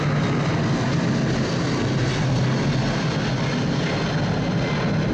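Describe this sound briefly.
Twin jet engines of a Boeing 777 at takeoff thrust, climbing out overhead: a steady, loud low rumble.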